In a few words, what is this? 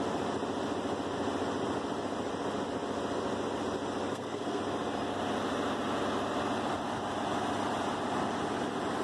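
machine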